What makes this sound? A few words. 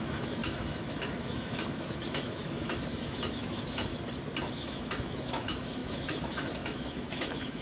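level crossing bell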